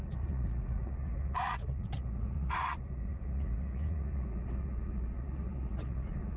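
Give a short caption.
Off-road vehicle's engine and tyres on a rough dirt trail, a steady low rumble heard from inside the cabin. A few brief higher-pitched bursts cut in.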